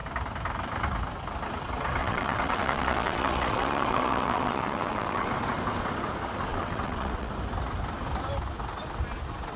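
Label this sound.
bus engine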